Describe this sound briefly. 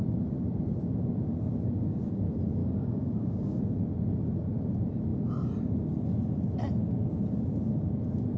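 Steady jet airliner cabin noise in cruise: engine and airflow noise as a constant low rush heard at a window seat.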